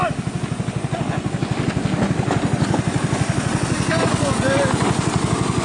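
Small 100cc go-kart engine running with a rapid, even beat of about ten pulses a second that slowly grows louder. A brief laugh is heard at the start and a short voice sound about three and a half seconds in.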